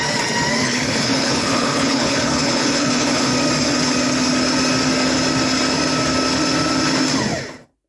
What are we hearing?
Sound effects > Objects / House appliances
MACHOffc-Samsung Galaxy Smartphone, CU Paper Shredder, Start, Reverse, Stop Nicholas Judy TDC
A Fellowes paper shredder starting, reversing and stopping.
Phone-recording, reverse